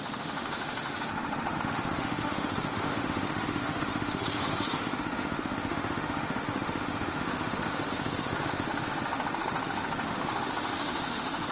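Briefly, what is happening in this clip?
Homemade engine-driven circular saw bench running steadily while its blade rips a long plank of medang timber lengthwise. The high hiss of the cut rises and eases as the plank is fed through.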